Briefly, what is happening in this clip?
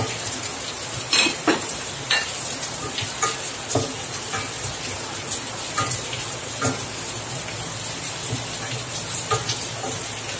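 Chopped onions, tomatoes and green chillies sizzling as they sauté in coconut oil in a stainless steel pan. A wooden spatula stirs them, scraping and knocking against the pan every so often.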